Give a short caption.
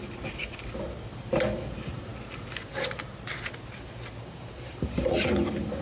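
Paper and lace trim being handled on a cutting mat: a crinkled brown paper bag rustling, with scattered light taps and rustles.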